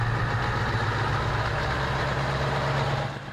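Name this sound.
truck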